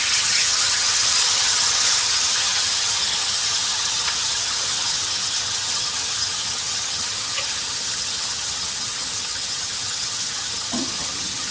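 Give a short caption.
Raw steak laid into a hot grill pan, sizzling at once and frying steadily.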